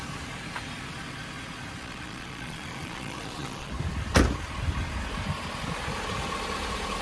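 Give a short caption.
Steady low rumble of a Ford 6.7 Power Stroke diesel idling.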